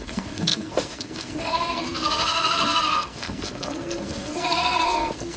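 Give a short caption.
Zwartbles lambs bleating.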